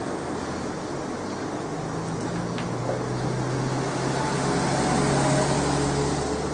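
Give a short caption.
Road traffic.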